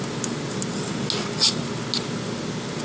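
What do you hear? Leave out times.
Knitting needles clicking together as stitches are purled.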